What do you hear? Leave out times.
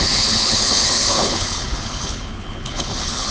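Motorised LEGO train's motor running as the train rolls along plastic track, giving a steady high whirr.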